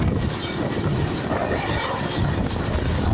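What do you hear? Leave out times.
Passenger train running at speed, heard from an open coach doorway.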